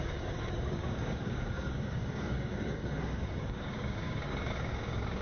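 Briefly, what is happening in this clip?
Mount Washington Cog Railway steam locomotive working on the rack railway, a steady loud rumble and rush of mechanical noise with no let-up.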